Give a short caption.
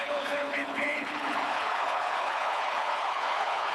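Large arena crowd cheering steadily.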